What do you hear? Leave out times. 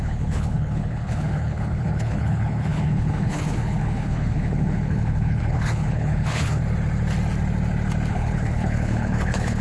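Kubota L3400 compact tractor's three-cylinder diesel engine running steadily, growing gradually louder.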